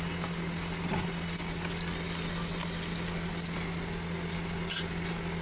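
Hand beating thick besan batter in a steel bowl: soft, even slapping and squelching, with a few faint clicks, over a steady low hum.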